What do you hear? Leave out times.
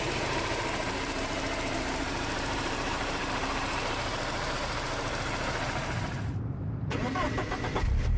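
1989 Porsche 944 S2's 3.0 L 16-valve four-cylinder engine idling steadily, heard first at the open engine bay.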